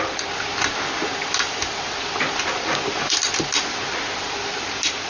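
Lock pick and tension wrench working the pins of a Kwikset pin-tumbler lock fitted with spool pins: faint metallic ticks, then sharper clicks, three in quick succession a little past three seconds and two more near the end.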